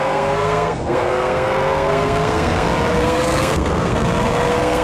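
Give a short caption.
2016 Yamaha R1's crossplane inline-four through an aftermarket exhaust, accelerating from a stop up through the gears.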